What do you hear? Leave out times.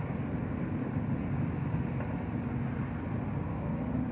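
Sumitomo hydraulic excavator's diesel engine running steadily under load as it digs dry soil and loads a crawler dump carrier, with a faint steady whine above the engine note.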